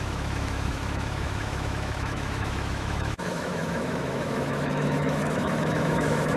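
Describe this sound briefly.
Steady vehicle engine and road noise heard from inside a car following a heavy-haulage truck.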